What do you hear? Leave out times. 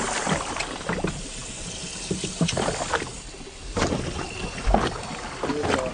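Wind on the microphone aboard a small fishing boat, with scattered knocks and clatter over a low steady hum.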